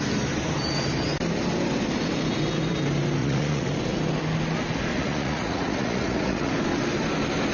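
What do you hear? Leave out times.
Street traffic.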